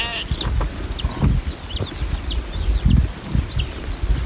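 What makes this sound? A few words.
sheep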